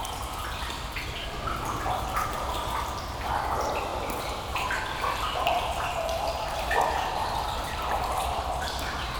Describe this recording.
In this village of the Jura area, there's a small marble underground quarry. The square room includes a lake. This is here the pleasant sound of drops falling into the lake, some drops falling directly on the microphones, and also a few sounds from the outside as the room is not very huge.